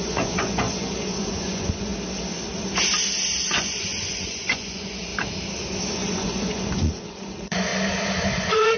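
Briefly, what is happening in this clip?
Narrow-gauge steam train with a steady low hum and hissing steam.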